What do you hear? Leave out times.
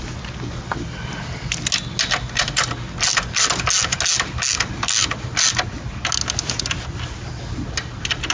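Ratchet wrench clicking in bursts of rapid clicks, several times with pauses between, as crash-bar mounting bolts are tightened.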